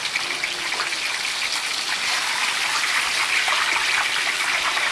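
Hot oil sizzling and bubbling steadily in a large wok as oyster fritters deep-fry.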